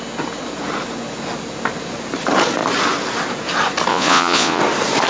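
Goalie skate blades scraping and cutting the ice in a run of short hissing strokes as the goaltender pushes across the crease, loudest a little past halfway, with a few sharp clicks of stick or puck.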